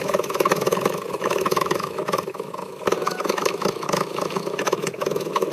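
Steel hand file rasping along a wooden tool handle held in a vise, in repeated strokes about once a second.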